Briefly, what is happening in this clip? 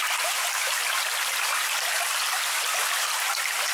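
Steady running water of a babbling stream, with many small trickling splashes.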